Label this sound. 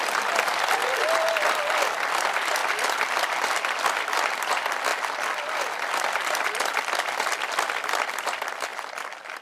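applause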